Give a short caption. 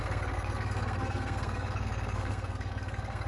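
Tractor engine running steadily at idle, a low rumble.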